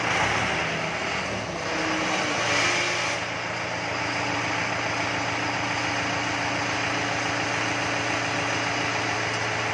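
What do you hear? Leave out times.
Mahindra 4025 tractor's diesel engine running steadily at idle.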